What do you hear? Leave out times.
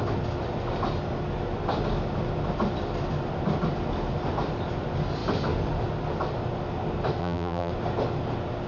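JR 413 series electric multiple unit running, heard from inside the KuMoHa 413 motor car: steady running noise with scattered wheel clicks over rail joints.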